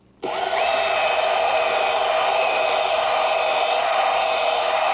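Cordless drill spinning a 90-degree countersink bit into a carbon-fibre foil wing, countersinking the hole for a titanium barrel nut. The motor starts about half a second in with a whine that rises as it speeds up, then runs steadily with the bit cutting.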